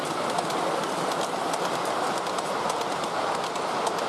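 G scale model passenger train rolling past close by: a steady rumble of wheels on the track with a rapid scatter of light clicks as the cars run over the rail joints.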